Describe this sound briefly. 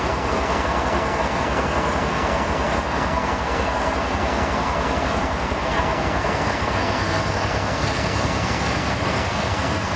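CN freight train's diesel locomotives running and its tank cars rolling on the rails, a steady rumble with clickety-clack from the wheels.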